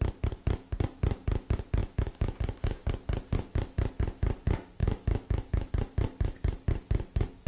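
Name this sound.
box tapping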